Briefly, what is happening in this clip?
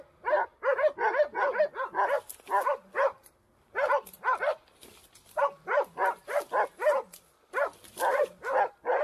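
Hunting dogs barking at a wounded wild boar, in rapid runs of short barks with brief pauses between them.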